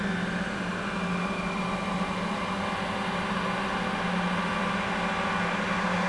Rose Garden, Yambol, Bulgaria - water pumps
underground water pumps filling an artificial pond